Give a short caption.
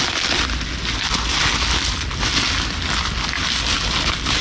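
Bubble wrap crinkling and rustling in irregular surges as hands pull it apart to unwrap a small bonsai pot, with scattered sharp clicks.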